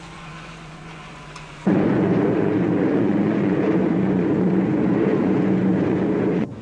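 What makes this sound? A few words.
engine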